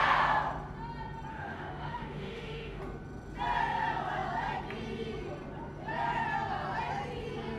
Coimbra-B, Coimbra, Portugal - Coimbra B train station
trains, kids singing and playing games on the platform, train announcements, people talking
Baixo Mondego, Centro, Portugal, 7 August, ~19:00